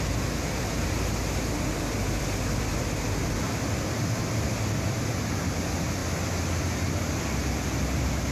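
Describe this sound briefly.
Large waterfall pouring heavily into its gorge: a loud, steady rush of falling water with no breaks.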